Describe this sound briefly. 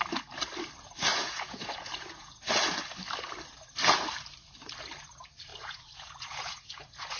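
Water sloshing and splashing in quick, irregular splashes.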